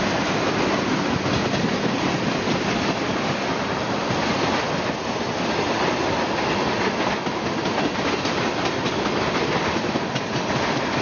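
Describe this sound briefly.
Tank cars of a Norfolk Southern freight train rolling past close by: a steady, loud rolling clatter of steel wheels on the rails.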